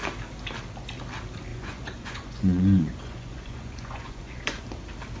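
A person eating cold soybean-broth noodles (kongguksu): quiet chewing with scattered faint clicks, and a short low hum from the eater about two and a half seconds in.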